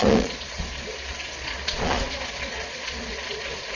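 Steady low sizzling from the pot of hamburger and beans on the stove, with one loud clunk about a quarter second in and fainter knocks near two seconds and near the end.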